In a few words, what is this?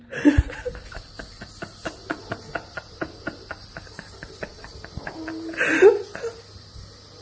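sink tap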